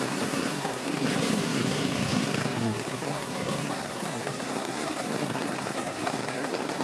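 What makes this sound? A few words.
rain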